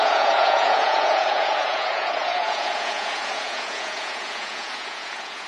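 Audience applauding, loudest at the start and fading slowly.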